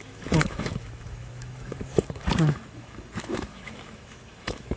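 A hand stirring a pile of freshly caught sepat (gourami) fish in a plastic-lined fishing bag: scattered sharp wet slaps, clicks and rustles.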